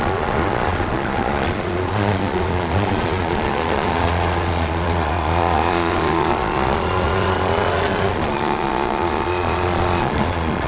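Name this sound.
race car engine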